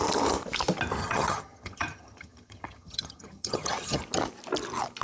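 People eating kalguksu noodle soup: a loud, long slurp lasting about a second and a half, then quieter chewing and scattered clicks of chopsticks and spoons on bowls.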